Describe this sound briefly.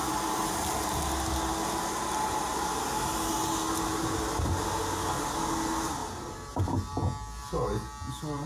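Hand-held hair dryer blowing steadily, with a constant motor hum under the rush of air.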